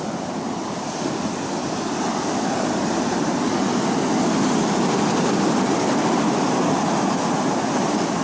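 Sea surf washing onto the beach: a steady rushing noise that swells louder around the middle.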